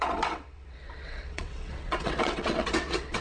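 Hard plastic parts of a Bruder toy garbage truck clicking and clattering as they are handled, with a few sharp clicks early and a quick run of them in the second half.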